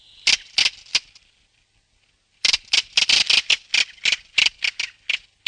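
Redwing giving short, dry, chattering call notes: three single notes, then a quick run of about a dozen from near the middle that spaces out and fades.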